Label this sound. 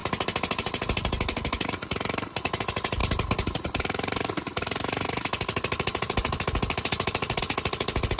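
outboard motor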